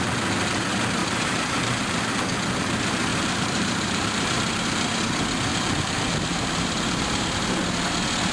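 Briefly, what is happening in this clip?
Miniature railway train running along the track, heard from an open passenger coach: the steam-outline locomotive's diesel engine running steadily under the constant running noise of the train in motion.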